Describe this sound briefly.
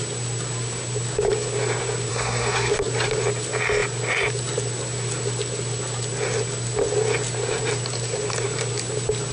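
Guinea pigs chewing and crunching leafy greens, small irregular clicks and rustles scattered throughout, over a steady low hum.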